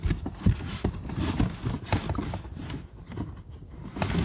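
Light, irregular knocks and taps of car interior parts being handled and fitted back into place.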